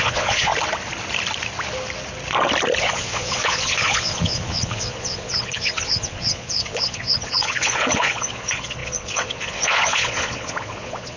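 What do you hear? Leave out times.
Hands digging in wet mud and shallow water: quiet, scattered squelches and sloshes.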